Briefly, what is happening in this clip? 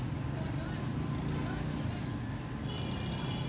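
Busy city street traffic: engines running under a steady rumble.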